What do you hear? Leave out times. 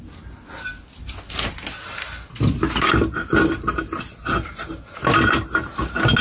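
Metal parts of a Land Rover Series transfer box clinking and knocking as the front output housing and its spring-loaded selector rod are worked off the casing by hand.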